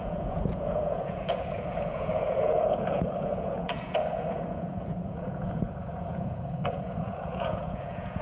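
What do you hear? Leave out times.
Skateboard wheels rolling on smooth concrete, broken by sharp clacks of the board's tail popping and the board landing.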